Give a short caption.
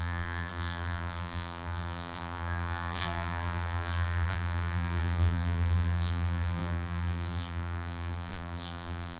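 Chickens clucking faintly.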